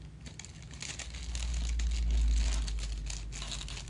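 Crinkling of a small clear plastic jewelry bag being handled, a dense run of irregular crackles starting about half a second in, with a low rumble underneath in the middle.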